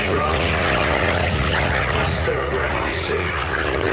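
Miles Magister's de Havilland Gipsy Major four-cylinder engine and propeller running steadily at low power as the aircraft taxis on the grass.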